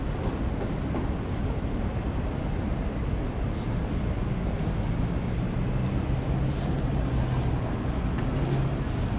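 City street traffic rumble, with a passing vehicle's low engine hum coming in about halfway through.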